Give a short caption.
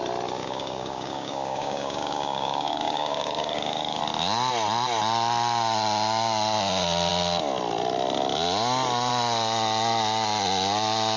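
Petrol chainsaw running at high revs while cutting through the base of slender tree trunks, its engine note wavering under load.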